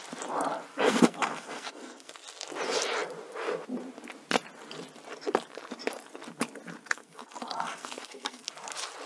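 Eating a cream-filled glazed doughnut: a big bite, then chewing and mouth sounds, and another bite near the end.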